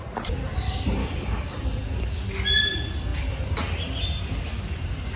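Short high animal chirps over a low steady background rumble: one clear chirp about two and a half seconds in and a fainter rising one about a second later. A brief louder noise comes shortly before the end.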